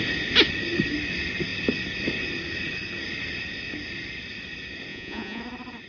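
Outdoor background sound: a steady high-pitched whine of several tones, one sharp click just over half a second in, and faint short low hoots. It all fades out near the end.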